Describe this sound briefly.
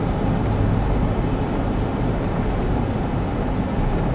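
Steady low rumble of a car's engine and tyres, heard from inside its cabin while driving.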